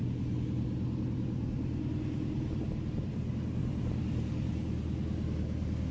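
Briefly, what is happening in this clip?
Fishing vessel's inboard diesel engine running steadily under way, a deep, even drone with a fast, regular pulse.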